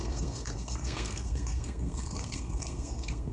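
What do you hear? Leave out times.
A West Highland White Terrier chewing a soft, juicy strawberry from a hand: a faint, continual run of small wet smacks and mouth clicks.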